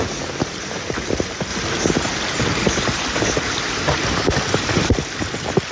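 Footsteps crunching in fresh snow, irregular steps with two louder crunches about two-thirds of the way through.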